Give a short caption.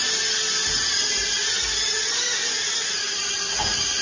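Small remote-control toy drone's two propeller motors whining steadily in flight.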